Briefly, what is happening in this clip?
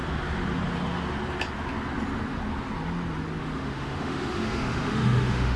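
Steady rumble of motor vehicles running.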